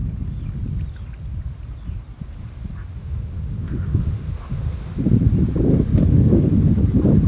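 Wind buffeting the microphone as a low rumble, jumping much louder about five seconds in, with a few faint high chirps above it.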